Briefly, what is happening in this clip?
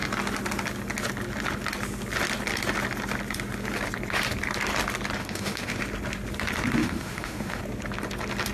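Plastic bag of shredded cheese crinkling, with irregular light ticks and rustles as the shreds are sprinkled over baked fries on a metal baking sheet.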